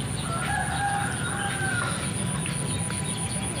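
A rooster crowing once, faintly: a single drawn-out call of about a second and a half, starting about half a second in.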